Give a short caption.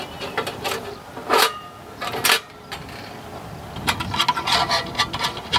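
Scattered clicks and knocks with faint voices in the background.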